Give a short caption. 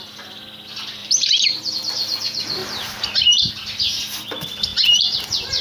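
European goldfinch singing: phrases of rapid, high twittering notes with short pauses between them.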